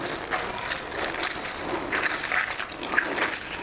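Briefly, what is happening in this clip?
Lemon halves squeezed by hand in plastic gloves, with juice running and splashing into a bowl of sugary juice and irregular wet squelches of the pulp.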